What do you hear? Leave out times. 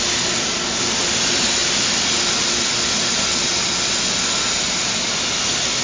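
Amtrak AEM-7DC electric locomotive running while it stands at the platform, a loud steady rushing noise.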